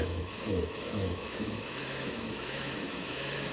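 Countertop blender running, puréeing green salsa with fresh cilantro; the motor's pitch wavers for the first couple of seconds, then settles into a steady hum.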